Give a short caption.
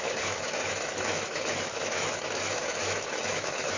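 Trezo 1000 Turbo automatic piston-type cigarette-tube filling machine running at its top speed of about 120 cigarettes a minute: a fast, steady mechanical clatter.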